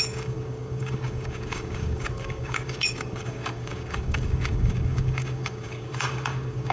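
Scattered light clicks and small metallic clinks as the spark plug is unscrewed by hand from a Stihl FS90R trimmer's engine, over a steady low hum.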